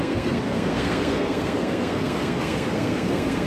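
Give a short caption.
Autorack freight cars rolling past close by: a steady, loud rumble of steel wheels on the rails.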